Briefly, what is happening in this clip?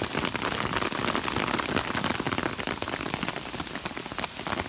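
Heavy rain and hail hitting a clear umbrella overhead: a dense, steady rattle of many small hits.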